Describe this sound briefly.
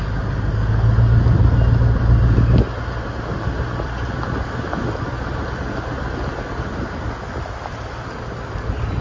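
4x4 SUV driving slowly on a dirt forest track: a low, steady engine rumble with tyre noise.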